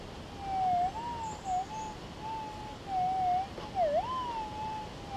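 Gold-prospecting metal detector's audio: a single tone that swoops up and dips down in pitch over and over as the coil is swept over the freshly dug hole.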